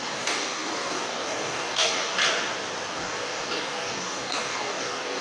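1906 Louis Smulders & Co horizontal steam engine running, a steady mechanical noise broken by sharp metallic clicks from its moving parts, about six in a few seconds at uneven spacing, the loudest a pair about two seconds in.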